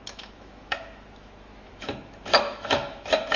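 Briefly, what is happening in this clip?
Loose steel bolts and screws clattering and clinking as a hand rummages through a sorting bin.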